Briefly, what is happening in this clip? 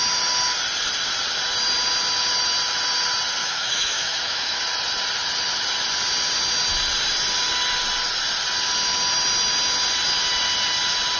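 High-speed rotary carving tool with a burr cutting into wood, a steady high-pitched whine.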